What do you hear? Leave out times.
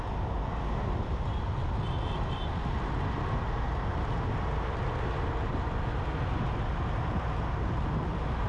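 Steady wind and road rumble from riding a motorcycle along a highway, with passing traffic.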